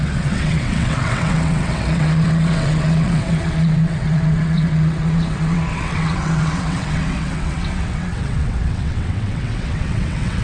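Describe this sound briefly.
A motor vehicle's engine running nearby, a steady low hum that swells and fades as it passes.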